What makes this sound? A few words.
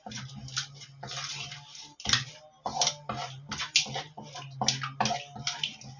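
spatula scraping wok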